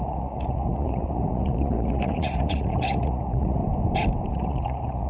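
Waves splashing and slapping against the hull of a one-metre (IOM) model yacht sailing itself through choppy water, with several sharp splashes over a steady rush of wind on the microphone.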